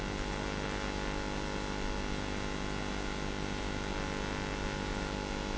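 Steady electrical hum with a stack of even tones and a light hiss under it, unchanging throughout.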